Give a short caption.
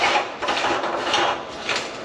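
Irregular knocking, clanking and scraping of hands and tools on the brass drain trap and pipework under a kitchen sink, many short knocks with brief pauses between.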